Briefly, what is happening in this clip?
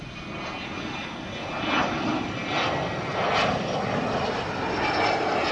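Twin turbofan engines of a JASDF U-125A (Hawker 800-type jet) flying past low.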